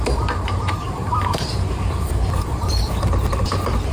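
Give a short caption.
Light clicks and taps of a Phillips screwdriver and screw against a scooter's plastic body panel as the screw is fitted and driven in.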